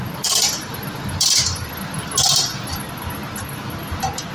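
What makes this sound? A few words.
ratchet wrench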